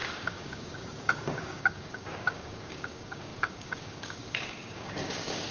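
Socket wrench ratcheting in a quick run of small, uneven clicks as the special tool is wound in to force the rear CVT driven pulley's sheaves apart for fitting the belt, followed near the end by a brief hiss.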